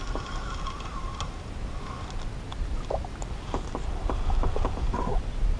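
Spinning reel being cranked to reel in a small fish, with a faint whir at first and then scattered light clicks and taps.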